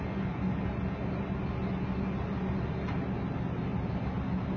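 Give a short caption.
Steady low drone of a boat engine over a constant rushing noise.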